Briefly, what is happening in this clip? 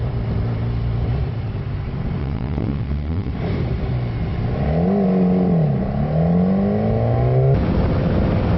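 Motorcycle engine pulling away and running on.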